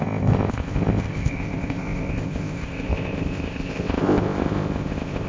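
Heavy wind buffeting the onboard microphone of an FPV model plane in flight, a steady low rush. A faint high whine from the electric motor rises slightly in pitch toward the middle and eases back.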